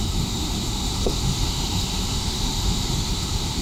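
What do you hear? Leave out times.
London Overground Class 378 electric train running past on an elevated line: a steady rumble of wheels on rails.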